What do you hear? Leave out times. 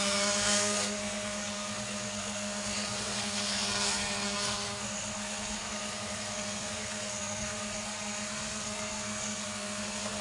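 Small folding quadcopter drone hovering, its propellers giving a steady whining hum.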